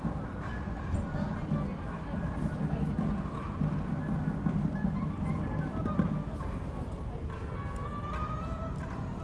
Soundscapes > Urban
Street sounds in downtown Chicago, including a drummer playing buckets, a saxophonist, cars, street noise.